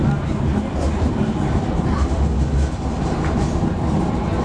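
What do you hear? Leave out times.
Inside a moving passenger train carriage: the steady rumble of the wheels on the rails, with scattered clicks from the track.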